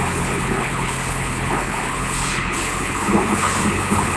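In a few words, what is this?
backhoe loader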